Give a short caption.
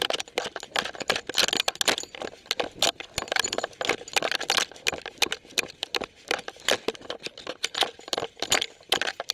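Dense, irregular rattling, knocking and scraping from a camera strapped to a running dog, jolted with each stride and brushing through vegetation.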